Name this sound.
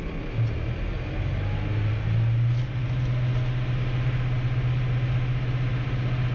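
tractor engine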